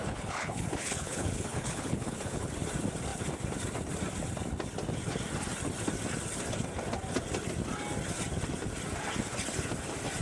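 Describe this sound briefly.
Footplate sound of BR Standard Class 8 4-6-2 steam locomotive No. 71000 running along the line: a loud, continuous rattle and rumble of the moving engine with wheel clatter over the rails.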